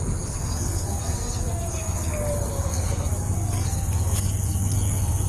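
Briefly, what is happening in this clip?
Outdoor field ambience: a steady high-pitched insect drone with a few bird calls over a low rumble. Occasional soft clicks and a few slow, faint gliding tones come through.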